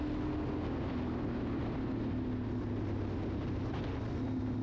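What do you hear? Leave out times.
Suzuki DRZ400SM's single-cylinder four-stroke engine running on the road, its pitch rising and dropping with throttle and gear changes.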